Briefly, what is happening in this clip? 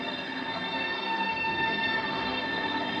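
PKP Intercity Pendolino (ED250) electric train moving past along the platform, a steady whine of several high tones over the continuous rumble of its wheels and carriages.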